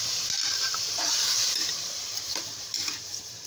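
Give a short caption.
Steel ladle stirring sugar and boiled mango slices in an aluminium wok, with sharp scrapes and clinks against the pan.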